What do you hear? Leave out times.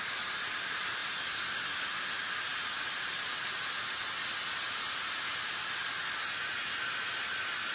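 A locomotive horn blows a steady note.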